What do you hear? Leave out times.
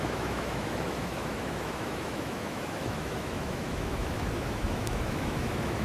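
Steady, even rushing of water in the forest, from rain or the nearby stream.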